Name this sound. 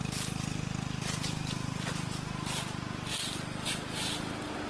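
vehicle engine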